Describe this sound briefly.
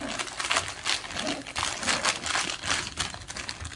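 A plastic package crinkling and rustling in a continuous stream of fine crackles as several Scottish terriers paw and chew at it, trying to tear it open.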